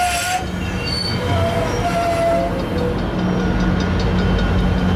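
Metrolink commuter train's bi-level passenger coaches rolling past close by: a steady wheel-and-rail rumble with thin, wavering wheel squeals on and off, and a short burst of hiss at the start.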